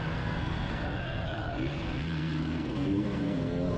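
Dirt bike engine riding a motocross track, its pitch climbing and dropping several times as the throttle opens and closes and the gears change.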